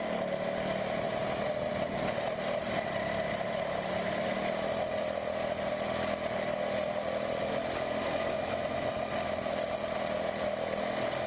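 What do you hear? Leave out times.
Onboard sound of a quarter midget race car's single-cylinder Honda engine running at steady racing speed, its pitch wavering slightly up and down as it laps the oval.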